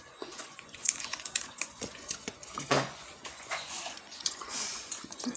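A child eating by hand: chewing and mouth smacks, with many small clicks and crinkles of fingers working the rice and fried chicken. One louder knock comes about three seconds in.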